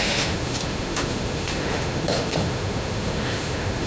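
Small scissors snipping frizzy ends off a curly wig's hair: a few quiet, sharp snips about half a second apart.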